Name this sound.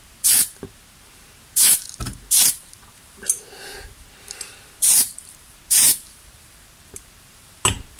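spray can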